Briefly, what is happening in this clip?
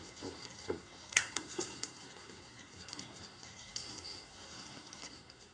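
Small wire whisk beating thin rice-and-coconut batter in a glass bowl: faint, irregular clicks and scraping of the wire against the glass, with a few sharper clinks.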